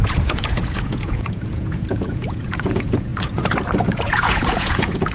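Water lapping against the hull of a small wooden boat sitting on the water, with scattered small knocks. A loud low rush of wind on the microphone dies away right at the start.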